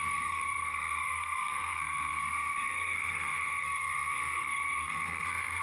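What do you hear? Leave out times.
Quadcopter's four brushless motors and propellers running in flight, heard close up from the camera on the frame: a loud, steady high whine over a low hum.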